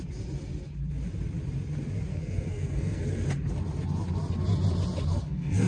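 Stihl string trimmer engine running steadily as its line edges grass along a concrete curb, getting louder near the end.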